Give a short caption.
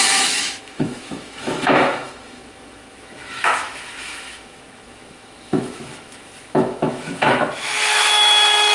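Woodworking machines cutting timber.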